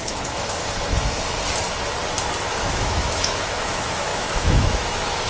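Potato-dough snack pieces deep-frying in hot oil: a steady sizzle full of small crackling pops, with a few soft low thumps.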